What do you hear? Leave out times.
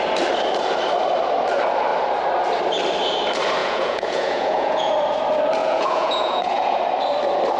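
Pickleball play: sharp pops of paddles striking a plastic pickleball and the ball bouncing on the court, repeated many times, over a steady murmur of voices in a large indoor hall.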